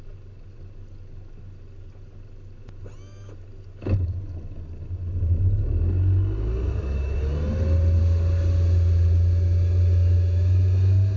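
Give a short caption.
Mariner FourStroke outboard motor on a test run.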